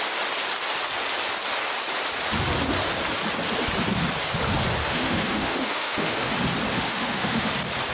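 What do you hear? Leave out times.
Thunderstorm: rain hissing steadily throughout.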